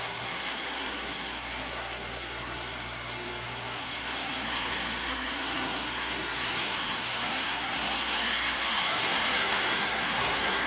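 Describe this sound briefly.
Steady hum of building machinery with a low droning tone.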